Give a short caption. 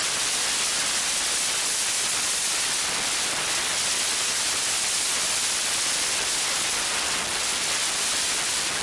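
Loud, steady wind noise rushing over a moving camera's microphone, a harsh even hiss with no distinct tones.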